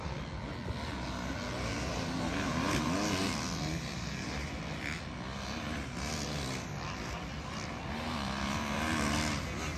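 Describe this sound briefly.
A pack of motocross dirt bikes racing, many engines running together.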